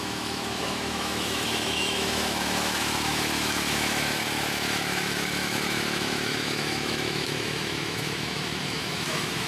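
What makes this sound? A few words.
vehicle engine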